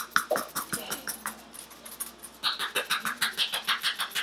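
Spice shaker being shaken quickly over raw meat: a fast, even rattle of about six or seven shakes a second. It is softer for a moment about two seconds in, then louder again.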